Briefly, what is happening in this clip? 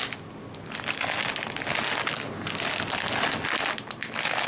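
A clear plastic wrapper crinkles and printed card sheets rustle as they are handled and unpacked, in uneven bursts.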